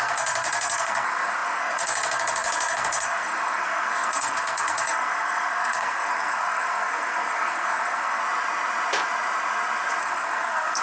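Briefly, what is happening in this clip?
Hand hammer striking a red-hot steel knife blank on an anvil in quick runs of ringing blows as the blade is forged out, over a steady rushing noise.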